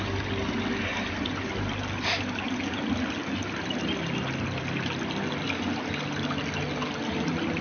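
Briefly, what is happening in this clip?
River water running and trickling steadily.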